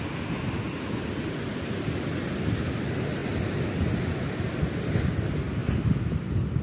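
Ocean surf breaking and washing up a sandy beach in a steady rush, with wind buffeting the microphone in low rumbles and a stronger gust right at the start.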